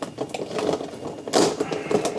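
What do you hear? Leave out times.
Hands working at a taped toy box and its packaging.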